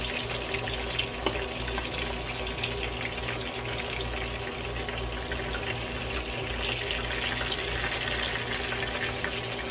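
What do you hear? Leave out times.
Spring rolls (lumpia Shanghai) frying in hot oil in a wok: a steady sizzle and crackle of bubbling oil, with a few light clicks of metal tongs turning the rolls.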